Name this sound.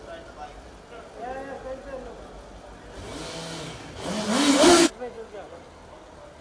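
hiss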